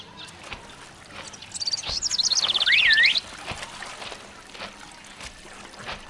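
A bird singing loudly: a fast run of high chirps for about a second and a half, ending in a note that swoops down and back up. A faint outdoor background with a few soft knocks runs under it.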